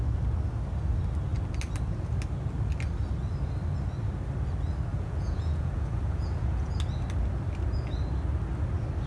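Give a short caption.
Small birds chirping in short, high notes scattered throughout, over a steady low rumble, with a few sharp faint clicks.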